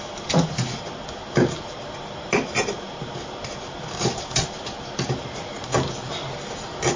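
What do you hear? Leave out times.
Small screwdriver and screws clicking and tapping irregularly as the fan and copper heat-pipe cooling module of a Samsung R580 laptop is unscrewed and handled, over a faint steady hiss.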